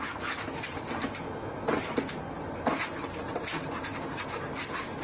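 Treadmill running with a dog on its belt: a steady whirring hiss with irregular knocks and clatters.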